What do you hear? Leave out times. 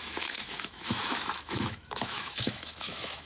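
Slime pressed, squeezed and poked by hand: a run of sticky crackles and sharp pops as air trapped in the slime bursts.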